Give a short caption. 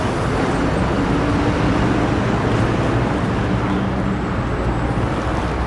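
Steady city street traffic at an intersection: cars and buses running and passing, with the low hum of engines close by.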